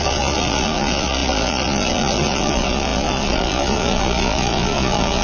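Farm tractor's diesel engine running steadily as the tractor drives slowly forward.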